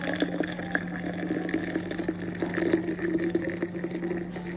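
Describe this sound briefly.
Hot Arabic coffee poured in a steady stream from a stainless kettle through a mesh strainer into a thermos flask, splashing and trickling, its pitch rising slowly as the flask fills. A steady low hum runs underneath.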